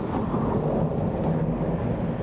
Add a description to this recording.
Recording from Longboat Pass Bridge near the moveable span.